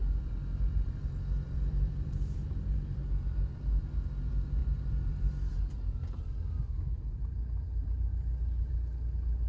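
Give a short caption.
Steady low rumble of a car driving, heard from inside the cabin: engine and tyre noise on the road, with a faint wavering whine above it.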